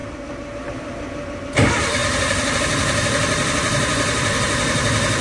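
Maruti Gypsy's engine cranked by the starter motor for a test start with the ECM connected: a sharp click about two seconds in, then a steady cranking run that keeps going for about four seconds.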